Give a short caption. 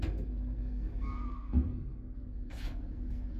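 1972 passenger lift running: a steady low hum and rumble with scattered clicks and knocks.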